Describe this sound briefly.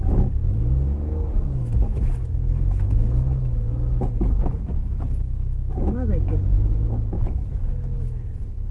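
Suzuki Jimny's engine heard from inside the cabin.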